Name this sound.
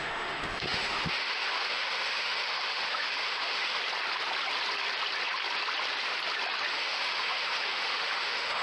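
stream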